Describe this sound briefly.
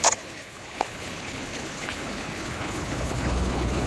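Steady rush of flowing water from a mountain stream and a thin waterfall splashing into a pool.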